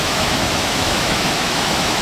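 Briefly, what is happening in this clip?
Waterfall: a loud, steady rush of falling water.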